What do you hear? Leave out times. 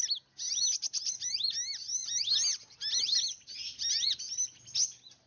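Crimson sunbird (kolibri ninja) calling as a bird-lure recording.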